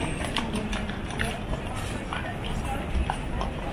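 Busy airport check-in hall ambience: a steady low rumble under the indistinct chatter of the crowd, with irregular clacks of footsteps and rolling suitcases on the hard floor.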